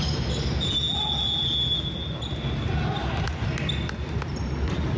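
Basketball bouncing on a hall floor during a game, with a quick run of four sharp bounces a little past the middle, over a steady hubbub of players and spectators in the hall.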